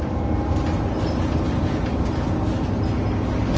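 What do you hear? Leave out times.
Scania K94UB bus under way, heard from on board: its 9-litre Scania DC9 six-cylinder diesel and ZF five-speed automatic running, with the engine note shifting in pitch.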